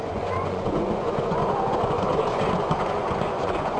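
Model train rolling past close by on the layout track: a steady rumble of wheels with a rapid, irregular clicking over the track.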